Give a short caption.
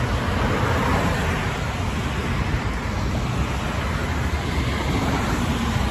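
Steady multi-lane highway traffic: cars and a box truck passing close by with tyre noise, swelling as vehicles go past.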